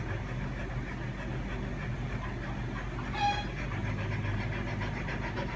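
Samoyed dog panting steadily, with one brief high squeak a little past halfway through.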